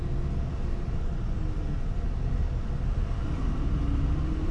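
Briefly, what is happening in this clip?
A bus running over a rough, broken road, heard from inside the cabin: a steady low rumble with occasional knocks and rattles as it jolts over the ruts.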